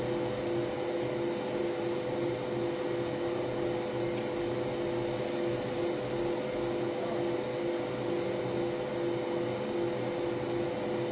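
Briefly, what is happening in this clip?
MOPA fiber laser marking machine running a colour-marking pass on stainless steel: a steady electric hum with two pitched tones, the lower one flickering rapidly, over a fan-like hiss.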